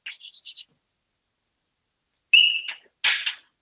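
Chalk writing on a blackboard: a quick run of short scratchy strokes in the first second. About two and a half seconds in there is a loud, high, whistle-like squeak, followed by a short loud scrape.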